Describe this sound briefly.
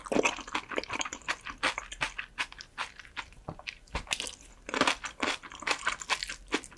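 Close-miked eating sounds of raw whitebait (silchi-hoe) with seasoned vegetable salad.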